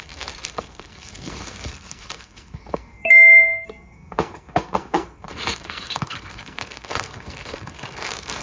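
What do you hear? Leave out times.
Plastic wrapping and bubble wrap crinkling and rustling as gifts are handled and unwrapped, with sharp clicks as a small paper box is opened.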